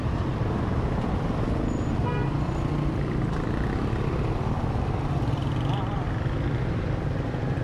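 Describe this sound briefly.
Slow-moving traffic in a narrow street: a steady low engine rumble from vehicles crawling along, with indistinct voices in the background.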